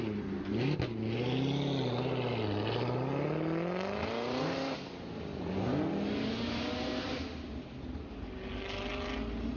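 Supercharged LT4 V8 of a C7 Corvette Z06 revving as the car pulls away. It starts with quick blips up and down, then a long rising rev that cuts off sharply about four and a half seconds in, a second shorter rise, and a steadier run near the end.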